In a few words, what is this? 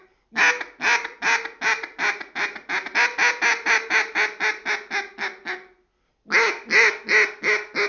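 duck call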